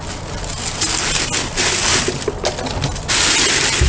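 Plastic wrapping crinkling and rustling as a full-size football helmet is pulled out of its packaging, growing louder in the last second.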